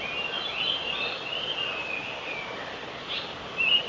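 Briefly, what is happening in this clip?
Male Japanese paradise flycatcher singing.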